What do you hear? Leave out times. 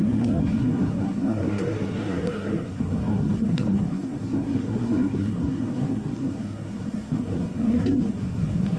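Railway carriage running along the line, heard from inside: a steady low rumble with irregular clicks from the wheels over the rail joints.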